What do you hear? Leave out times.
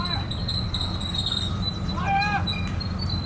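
M4 Sherman tank on the move, its engine a steady low drone under a continuous high squeal and scattered clanks from its steel tracks.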